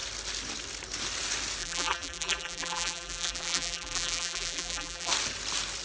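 Hands in thin plastic disposable gloves mixing salad by hand: soft, irregular crinkling of the gloves and rustling of the ingredients as they are tossed together with the seasoning.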